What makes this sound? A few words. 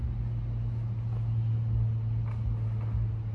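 vehicle engine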